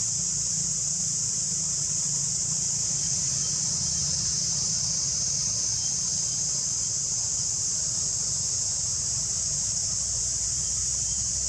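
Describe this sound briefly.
Loud, steady high-pitched drone of an insect chorus, with a low steady rumble underneath.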